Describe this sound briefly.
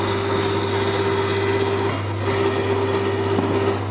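Hand-held gas blowtorch burning with a steady hiss as it is swept over freshly poured epoxy, the usual way to pop surface air bubbles. Under it runs a steady low hum, and a higher tone comes and goes several times.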